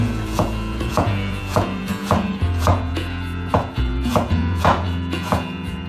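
A Chinese cleaver chopping a carrot into thin strips on a bamboo cutting board: crisp, even knocks of the blade on the board, about two a second.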